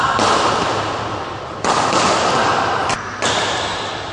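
Badminton rackets striking a shuttlecock during a rally: three sharp cracks about a second and a half apart, each ringing on in the hall's echo.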